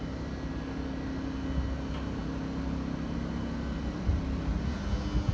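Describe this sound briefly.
Railway train running at a station.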